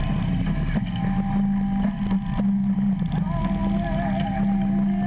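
Harley-Davidson V-twin motorcycle engine running steadily while riding, with a heavy low rumble and wind buffeting the on-bike microphone.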